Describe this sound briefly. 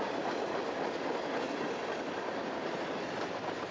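Freight cars of a long mixed train rolling past close by.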